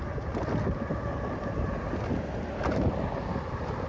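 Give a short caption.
Wind buffeting the microphone of a camera carried on a moving bicycle, a steady low rumble with a faint steady hum and a few light knocks from the ride.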